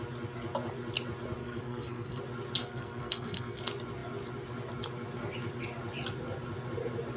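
Close-up chewing of kwek-kwek (deep-fried, orange-battered quail eggs), with about seven sharp clicks scattered through, over a steady low hum.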